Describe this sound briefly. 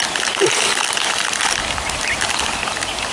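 Crinkling, crackling rustle close to the microphone in three bursts.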